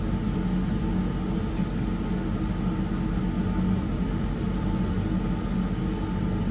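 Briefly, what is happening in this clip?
Steady machine hum from a Hurco VM5i CNC machining centre.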